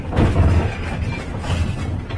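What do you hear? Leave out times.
Narrow-gauge field-railway train running along its track: a steady low engine drone with irregular clatter and clicks from the wheels and wagons over the rails.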